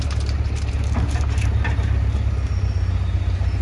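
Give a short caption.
Heavy diesel engine running steadily.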